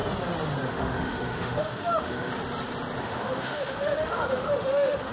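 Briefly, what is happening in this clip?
Faun Rotopress garbage truck running at the curb, its drum turning continuously, while the hydraulic lifter tips a wheelie bin into the back and lowers again. People talk over the machine noise.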